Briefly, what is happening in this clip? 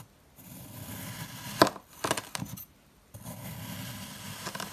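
A knife slicing slowly down through kinetic sand, over and over.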